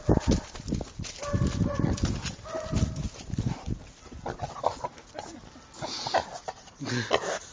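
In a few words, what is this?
pig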